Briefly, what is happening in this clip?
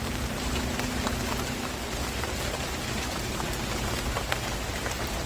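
Steady rain falling on garden plants, with scattered sharper drop hits.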